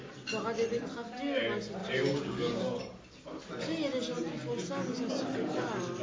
Mont-Saint-Guibert, Belgique - Comme chez vous
In a restaurant, called "comme chez vous", which means you're "like at home".